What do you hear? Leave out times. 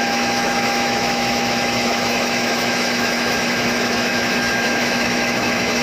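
Steady hum of the cooling fan inside a Philips Lumea Precision Plus IPL hair-removal device, which is switched on, with a few fixed tones over an even whir.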